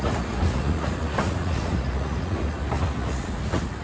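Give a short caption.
Passenger coach wheels running on jointed track, heard through an open window: a steady low rumble with a few sharp clicks as the wheels cross rail joints.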